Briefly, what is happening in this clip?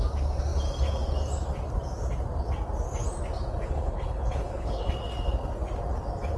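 Outdoor ambience: birds chirping and giving short calls in the background, over a steady low rumble of wind on the microphone.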